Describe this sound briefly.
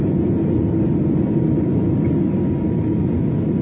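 Jet airliner cabin noise during the climb after takeoff: the engines and rushing air make a loud, steady, low noise heard from a window seat over the wing.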